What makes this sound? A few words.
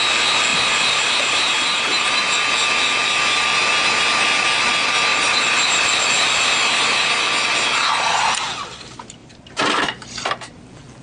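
heat gun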